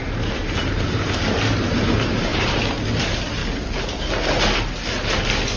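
Rustling and crinkling of a laminated plastic sack being handled and folded, in irregular scratchy bursts.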